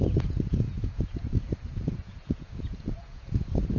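Irregular low thumps and knocking at the nest-camera microphone as a second osprey lands and moves about on the stick nest.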